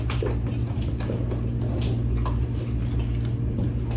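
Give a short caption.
Dogs licking and lapping at a can of spray cheese, with scattered clicks of claws on the hard floor, over a steady low hum.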